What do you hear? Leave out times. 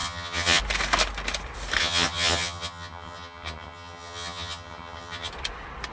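Brown paper takeout bag crinkling and rustling as it is handled and folded shut, with scattered sharp crackles.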